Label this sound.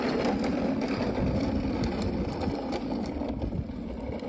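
ride-on toy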